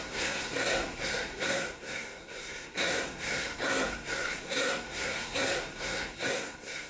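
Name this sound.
breathing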